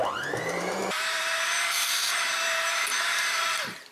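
Electric hand mixer whisking batter in a bowl: the motor spins up with a rising whine, runs steadily, then winds down and stops near the end.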